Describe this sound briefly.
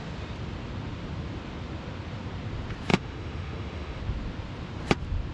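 Steady wind buffeting the microphone.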